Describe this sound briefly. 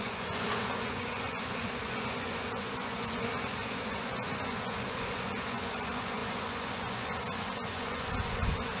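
Honeybees buzzing steadily in large numbers around an opened hive, with a few light knocks from wooden frames being handled.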